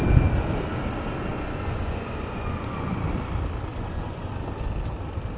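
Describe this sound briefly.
Motorcycle engine running under wind rumble on a moving onboard microphone. Its faint whine slides down in pitch and the overall noise eases off, as the motorcycle slows.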